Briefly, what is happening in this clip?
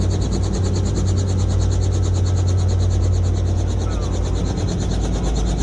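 Light helicopter running on the ground, heard from inside the cabin: a loud steady low hum with a fast, even pulsing over it.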